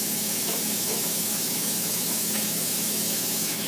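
Water running steadily from a kitchen tap into a sink, an even hiss, with a faint low hum underneath.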